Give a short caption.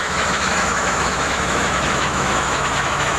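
Engine-driven corn sheller that threshes unhusked cobs, running steadily: a low engine drone under a dense, even mechanical noise from the threshing drum.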